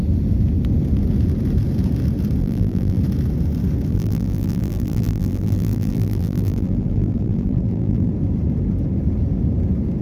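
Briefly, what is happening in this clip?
Cabin noise inside an Airbus A321 rolling on the ground, heard from a seat over the wing.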